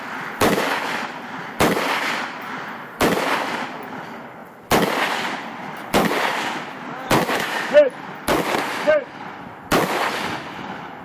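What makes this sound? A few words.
rifle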